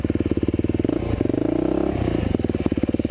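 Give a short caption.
Husqvarna TE511 single-cylinder four-stroke dirt bike engine running steadily at low revs.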